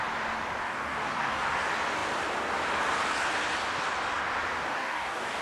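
Jet engines of a Eurowings Airbus A320-family airliner on the runway: a steady, broad rushing noise that swells gently and eases again.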